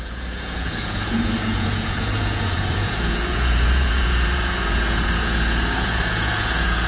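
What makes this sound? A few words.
boom lift engine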